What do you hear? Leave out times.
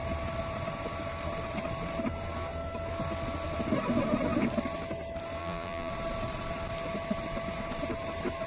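Diode laser engraver at work.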